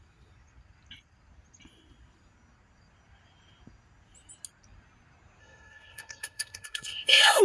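A fish strikes at bait held at the water surface, making a quick run of sharp clicking, sucking splashes near the end. Loud shrieking laughter breaks out right after.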